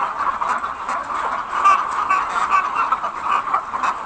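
A large flock of caged laying hens clucking, a steady chorus of many overlapping calls.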